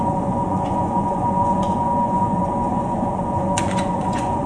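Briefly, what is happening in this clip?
A steady mechanical hum, with a dozen or so light, scattered clicks of a metal ladle against a frying pan as the food is stirred.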